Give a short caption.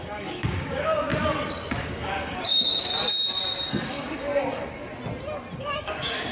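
Basketball game on a hardwood gym floor: the ball bouncing and dribbling.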